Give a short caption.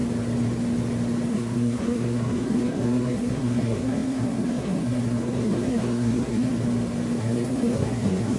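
Steady room tone: a constant low electrical hum over a soft hiss, unchanging throughout.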